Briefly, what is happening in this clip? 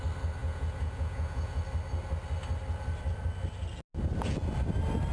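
EMD SD45 locomotive's 20-cylinder two-stroke diesel engine throbbing as the locomotive moves slowly over a newly installed track switch, with a steady pulsing low rumble.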